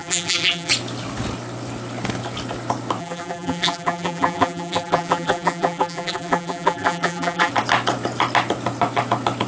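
Hand-fed Java sparrow chick begging with short, rapid cheeps repeated evenly, growing faster and louder to about four a second near the end. A few higher chirps come about half a second in, over a steady low hum.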